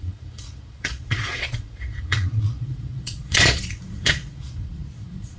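Hands handling embroidery thread and fabric: a brief rustle, then a few sharp clicks, the loudest about three and a half seconds in.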